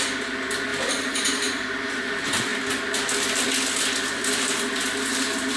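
Computer keyboard keys clicking irregularly as someone types, over a steady hum with several held tones.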